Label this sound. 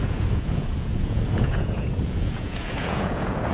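wind noise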